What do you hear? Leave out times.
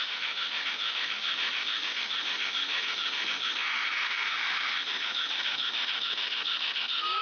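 HO-scale DRG Class 44 steam locomotive model's DCC sound decoder playing steam exhaust chuffs.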